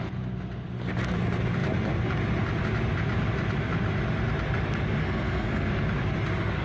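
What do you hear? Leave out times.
Light propeller aircraft's engine and propeller running loud and steady, heard from inside the cabin.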